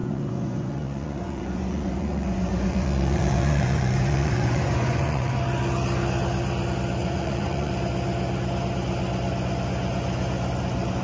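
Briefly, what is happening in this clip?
Deere diesel engine of a cable puller running steadily.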